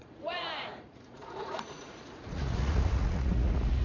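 Whitewater rushing below a concrete dam: a loud, steady, deep rush that starts suddenly about two and a half seconds in. Before it comes a short voice-like call.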